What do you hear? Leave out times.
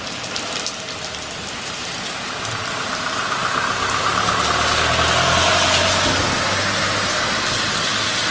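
Heavy rain pouring steadily, with cars driving through the flooded street several times.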